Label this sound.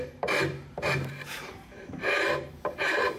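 rasp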